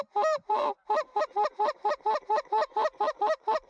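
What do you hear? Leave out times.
Goose honking, one voice at a time: a quick run of short honks.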